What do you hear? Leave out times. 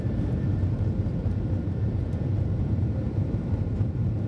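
Boeing 737-800's CFM56-7B jet engines heard from inside the cabin: a steady whine over a heavy rumble, one tone slowly rising.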